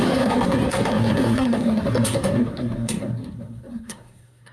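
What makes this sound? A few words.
bandsaw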